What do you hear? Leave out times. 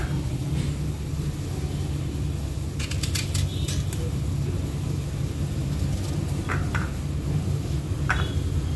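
Knife slicing through a raw green mango, with scattered short clicks and scrapes as the blade cuts and the slices drop into a ceramic bowl, over a steady low hum.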